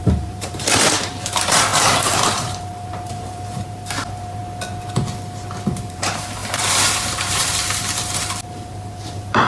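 Dry cereal flakes rustling and pattering as they are poured from a paper packet into a wooden bowl, once for about a second and a half early on and again for about two seconds past the middle, with the packet crinkling. A single sharp knock comes near the end, over a faint steady hum.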